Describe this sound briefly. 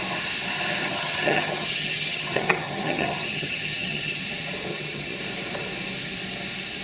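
Sage Dual Boiler espresso machine's steam wand frothing milk in a stainless steel jug.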